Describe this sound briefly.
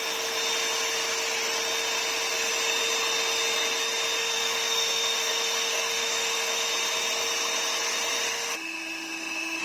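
Singer electric hand mixer on its stand, its beaters whisking a liquid mixture in a plastic bowl.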